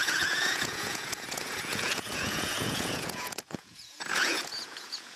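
HSP RC car's motor and drivetrain heard from a camera on its own chassis while driving over rough dirt, with a whine that rises in pitch in the first second over the rattle and crunch of the chassis and tyres. The sound drops away briefly past the middle, and a short loud burst follows about four seconds in.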